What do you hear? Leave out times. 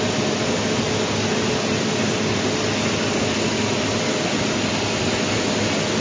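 Steam hissing steadily from a standing Nilgiri Mountain Railway steam locomotive, an even, unbroken hiss with a faint steady tone underneath.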